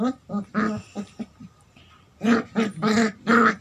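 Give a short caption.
Puppy making short, repeated yips and whines in several quick clusters while play-fighting with a cat.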